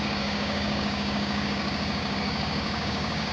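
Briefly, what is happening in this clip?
Sawmill band saw running steadily while a slab of log is pushed through its blade: a loud, continuous machine sound.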